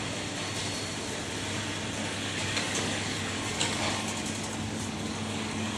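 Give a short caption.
Steady supermarket background noise: a constant low hum under an even hiss.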